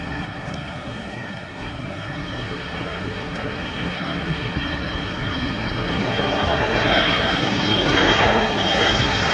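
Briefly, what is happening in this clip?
Takeoff of an Embraer E175 regional jet.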